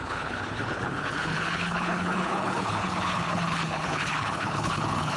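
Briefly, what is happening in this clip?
A vehicle engine revving hard under load on a rough dirt road, its pitch rising and falling.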